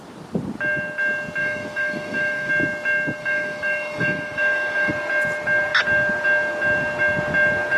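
Norfolk Southern diesel locomotive's air horn sounding one long held chord of several notes, starting about half a second in and stopping right at the end. A sharp click about five and a half seconds in.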